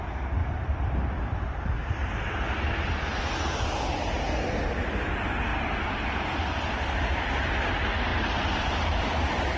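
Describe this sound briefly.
Coupled Siemens Combino trams running on their rails with a steady rumble.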